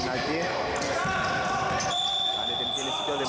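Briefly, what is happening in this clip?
Basketball dribbled and bouncing on a wooden gym court during live play, with players' voices echoing in the hall.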